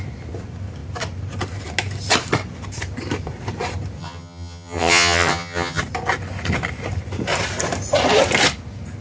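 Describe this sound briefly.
Cardboard box and plastic packaging of a die-cast model car being handled and opened: scattered clicks and crinkles.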